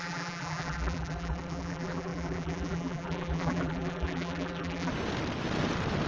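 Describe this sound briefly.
S650 hexacopter in flight.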